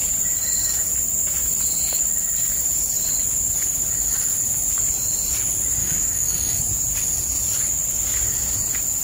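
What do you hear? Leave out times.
Tropical forest insects, crickets or similar, holding one steady high-pitched drone.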